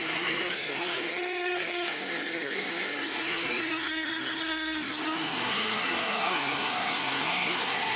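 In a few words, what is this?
tractor engine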